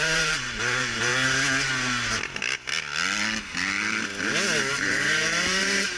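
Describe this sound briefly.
KTM dirt bike engine under way, revving up and dropping back again and again as the rider accelerates and shifts, over a low rumble of wind on the microphone.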